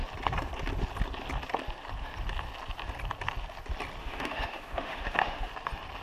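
Raleigh Ascent mountain bike ridden over a rough dirt road: tyres crunching on the gravelly surface, with irregular rattles and knocks from the bike as it goes over bumps. Wind rumbles on the microphone throughout.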